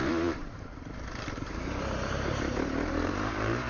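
Motocross bike engine heard from the rider's own bike at speed on a dirt track, revving up and down. The throttle comes off briefly about half a second in, then the engine picks up and climbs in pitch again.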